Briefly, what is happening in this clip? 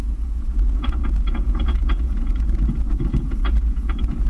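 Toyota FJ Cruiser's 4.0-litre V6 pulling the truck slowly over a rocky dirt trail, heard from a hood-mounted camera: a steady low rumble with frequent short knocks and rattles as the truck jolts over rocks.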